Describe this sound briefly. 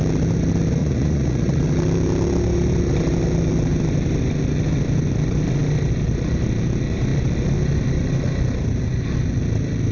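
Off-road vehicle engines running close to the microphone as they ride along a dirt trail, the engine note rising and falling with the throttle; the nearest is an ATV.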